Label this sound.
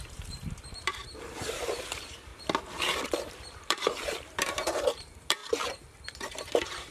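ladle stirring pot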